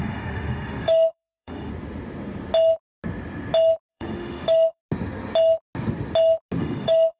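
Short snatches of a moving train's running noise, heard from inside the carriage, each cut off by a bright chime-like ding followed by a brief silence. This happens about seven times, roughly once a second, and the dings are the loudest sound.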